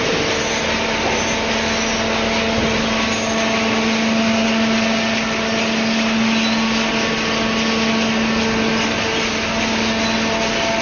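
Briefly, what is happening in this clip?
Running horizontal cardboard baler and its feed conveyor: a steady machine hum with a constant low drone and no breaks.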